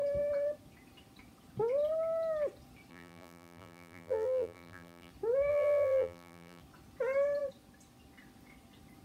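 Domestic cat meowing five times, begging for food; the second and fourth meows are longer, about a second each, and the third is short.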